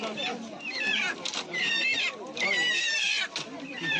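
An animal squealing: three loud, high-pitched wavering cries about a second apart, over people's voices.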